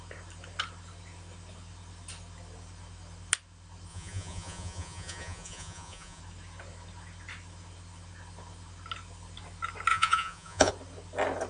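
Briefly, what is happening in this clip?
A steady low hum with faint handling noise while a plastic Doh Vinci dough gun is squeezed.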